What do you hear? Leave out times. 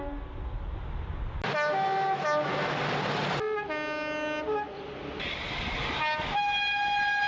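A string of British diesel locomotive horns, one short clip after another, each horn sounding its two-tone call with the notes stepping between a high and a low pitch. A heavy diesel engine rumble runs under one of the horn blasts.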